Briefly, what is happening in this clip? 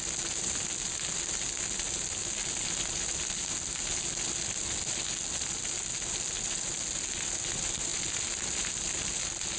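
Heavy monsoon downpour: a steady, unbroken hiss of rain falling on a swimming pool, paving and roofs.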